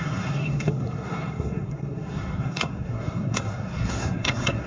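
Fleece sleeve rubbing against the camera as the arm moves across it, with three sharp clicks in the second half, over a steady low hum.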